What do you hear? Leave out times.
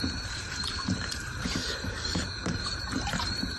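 Close-miked eating sounds: chewing and mouth smacks while fingers mix rice and singju salad on a steel plate, heard as many irregular sharp clicks and soft pops.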